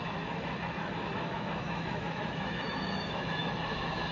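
HO scale model train running along layout track: a steady hum and rolling rail noise.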